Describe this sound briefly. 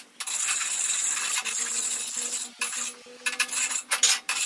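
Steel file scraping and rasping against the inside of a steel axe head's eye, in uneven stretches with brief pauses, with light metallic clinks.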